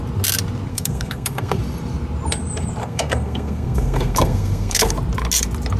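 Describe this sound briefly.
Socket ratchet clicking in short runs.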